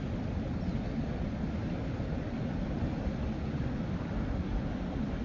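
Steady wash of breaking ocean surf, with wind rumbling on the microphone.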